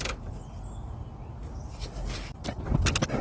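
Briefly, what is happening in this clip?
Hand tools working a bolt out of a car's anti-roll bar drop link: scattered metallic knocks and clicks.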